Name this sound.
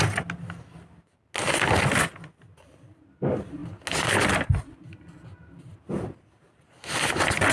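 book pages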